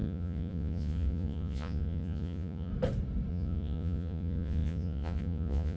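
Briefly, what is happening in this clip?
Short knocks and clicks of kitchen items being put away in a wall cupboard and shakers being set down on a wooden table.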